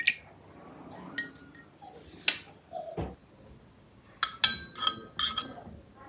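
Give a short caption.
Scattered light clinks and taps of small stainless steel utensils against a miniature steel pot.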